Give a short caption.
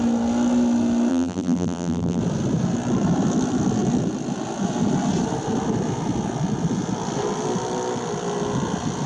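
Hype 3D radio-controlled aerobatic model plane's motor and propeller.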